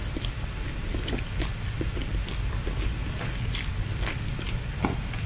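Person chewing a mouthful of instant fried noodles close to the microphone: faint, scattered wet mouth clicks and smacks.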